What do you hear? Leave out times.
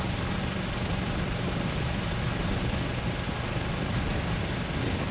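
Motorcycle riding at a steady speed: a steady low engine hum under wind rushing over the camera microphone.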